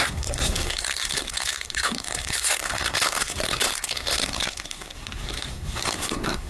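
Foil wrapper of a trading-card pack crinkling and crackling as it is pulled from the box and torn open. It is dense and loud for the first few seconds, then drops to softer scattered rustles and clicks.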